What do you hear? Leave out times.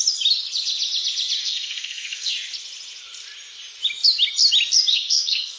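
Several small songbirds singing at once, with quick high chirps and rapid trills overlapping throughout.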